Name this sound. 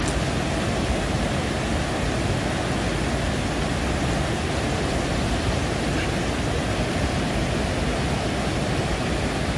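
rushing noise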